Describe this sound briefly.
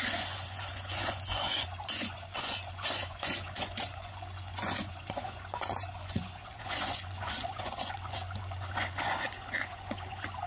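Small gravel ballast tipped and spread from a hand trowel onto garden-railway track, the stones rattling in repeated bursts of quick clicks.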